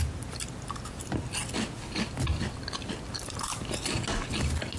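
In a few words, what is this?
snack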